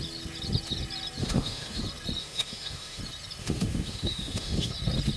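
Colored pencil scratching across sketchbook paper in quick, repeated shading strokes.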